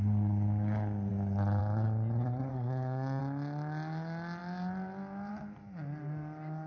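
Rally car engine at high revs on a gravel stage, its pitch climbing steadily for several seconds, then dropping sharply about five and a half seconds in at a gear change and holding steady after.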